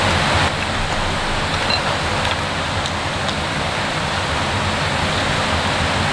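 Steady rushing of water outdoors, an even hiss with no pitch or rhythm.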